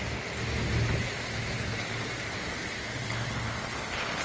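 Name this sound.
tractor engine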